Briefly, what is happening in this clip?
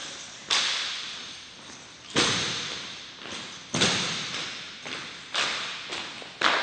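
Rifle drill: an irregular run of sharp slaps, clacks and knocks as hands strike wooden-stocked rifles and rifle butts and heels hit the floor, each ringing off the walls of a large hall.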